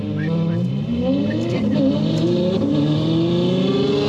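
Two Ferraris accelerating hard side by side, heard from inside one car's cabin. In the first two seconds the engine notes climb in short steps, dropping back at each gear change, and then rise in one long unbroken climb.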